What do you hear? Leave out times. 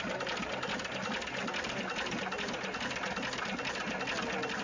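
Vintage single-cylinder Lister diesel stationary engine running steadily, with an even, rapid beat of firing strokes.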